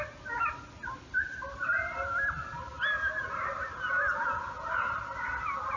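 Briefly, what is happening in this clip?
A pack of deer hounds baying together while running a deer, many drawn-out voices overlapping.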